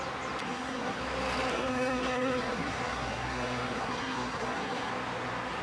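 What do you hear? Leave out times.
Road traffic: a motor vehicle passing.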